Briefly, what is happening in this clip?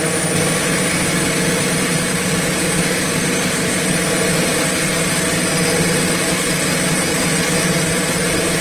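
Electric motors and propellers of an X8 multirotor running in steady flight: a dense, even drone with several held tones and a high whine, picked up close by the camera carried on the craft.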